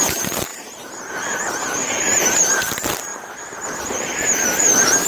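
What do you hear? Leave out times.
Traxxas Rustler VXL RC truck's brushless electric motor and drivetrain whining at a high pitch that wavers with the throttle, with gravel spraying and crunching under the tyres as it drives and slides.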